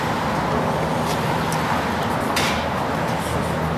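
Steady street traffic noise with a low engine hum. About two and a half seconds in there is a brief metallic rattle as a steel mesh sidewalk cellar grate is pushed open.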